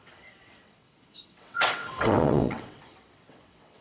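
Handling noise from a handheld microphone as it is passed from one person to another. There is a sharp click a little under two seconds in, then a loud, low thump and rustle about half a second later.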